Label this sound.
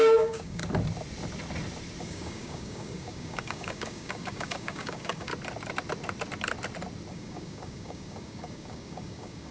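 alarm clock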